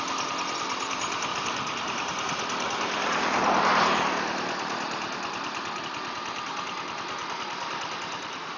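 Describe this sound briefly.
Landmaster two-wheel walking tractor's single-cylinder diesel engine running under load as it pulls a plough through the soil.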